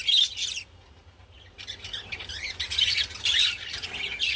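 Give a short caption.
Budgerigars chattering and chirping in a continuous busy warble.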